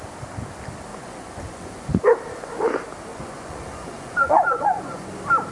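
Wind rumbling on the microphone, with a dog giving short high whines and yelps: a couple about two seconds in and a cluster near the end.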